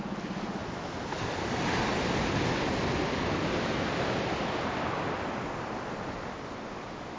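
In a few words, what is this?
waves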